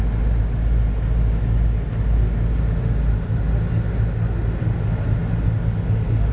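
River ferry's engine running steadily under way, a deep, even drone heard from aboard.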